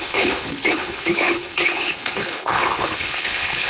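Metal spatula scraping and tossing shredded vegetables and green soybeans around a wok, over a steady sizzle of frying; the scrapes come irregularly, about every half second.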